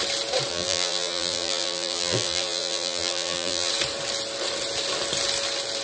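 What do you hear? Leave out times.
Vacmaster vacuum running steadily while its hose sucks up small hard bits (coins, beads, sequins, washers), which rattle and click through the tube.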